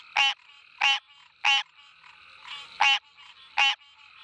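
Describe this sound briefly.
Green treefrog calling.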